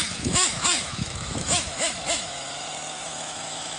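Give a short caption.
Kyosho Inferno NEO ST 3.0 1/8-scale nitro stadium truck's engine revving in short bursts, the pitch rising and falling over and over as it accelerates and lets off.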